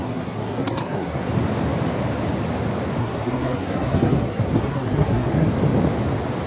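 Cyclone floodwater rushing and churning in a steady wash of noise, with gusts of storm wind buffeting the microphone.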